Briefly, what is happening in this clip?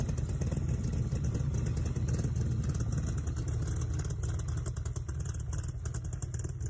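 Factory Five MK4 Roadster's engine idling steadily with a low exhaust rumble.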